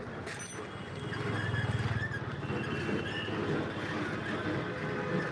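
Street traffic noise, with high squeals that come and go and a brief low engine hum about one and a half seconds in.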